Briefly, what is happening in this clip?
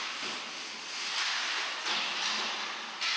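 Ice skate blades scraping and carving across the rink, a run of hissing scrapes that each start suddenly.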